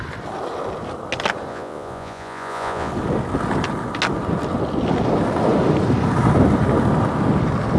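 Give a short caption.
Skateboard wheels rolling over tarmac, with sharp clacks scattered through as the board is popped and lands during tricks.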